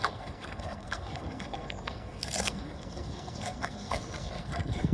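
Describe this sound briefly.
Giant panda biting and chewing a tough plant stalk: a run of sharp, crisp crunches and cracks.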